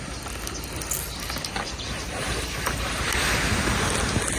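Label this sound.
wind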